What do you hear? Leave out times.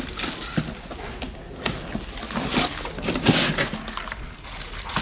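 Irregular clatter of objects being handled.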